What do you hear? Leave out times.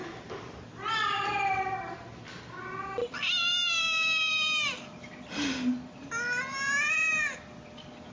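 Two domestic cats meowing: first three drawn-out meows from one cat.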